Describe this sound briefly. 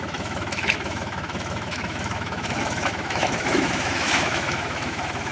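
Mahindra 275 tractor's diesel engine running under load as the tractor works through deep mud.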